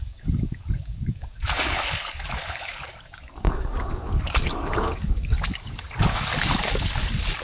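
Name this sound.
water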